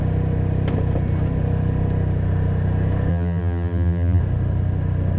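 ATV engine running steadily, with a few light clicks in the first couple of seconds.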